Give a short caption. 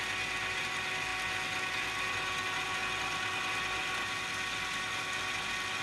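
Metal lathe running steadily, a carbide tool taking a light finishing cut across the workpiece's shoulder under power cross feed: an even gear whine over cutting noise.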